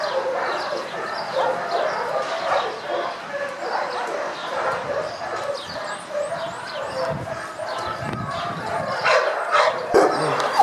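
Many dogs barking and yipping at once, a dense overlapping chorus from kennel dogs, with louder, closer barks in the last couple of seconds.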